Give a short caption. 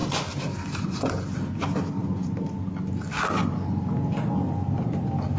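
Cardstock being folded and creased into a small box by hand: scattered paper rustles and light clicks and taps.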